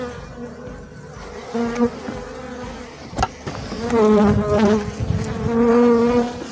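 Honeybees buzzing around an open hive, with single bees flying close by so that the steady buzz swells louder several times, most strongly a little past the middle. One sharp knock about 3.2 s in.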